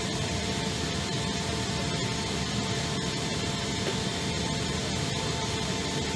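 Steady running noise of a jet turbine, even and unbroken, with several constant whining tones over a broad rushing roar.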